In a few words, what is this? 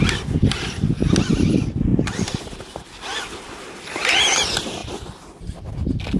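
RC car motor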